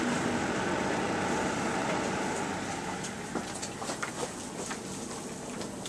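Bionaire tower humidifier running with a steady fan whoosh that keeps the humidity up, loudest in the first three seconds and then a little fainter, with a few small clicks and knocks in the second half.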